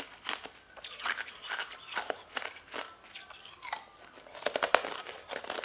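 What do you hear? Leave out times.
Hard chunks of coloured ice being bitten and crunched, in runs of sharp cracks with a few brief lulls.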